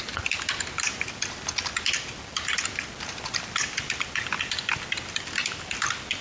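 Typing on a computer keyboard: a faint run of quick, irregular keystrokes.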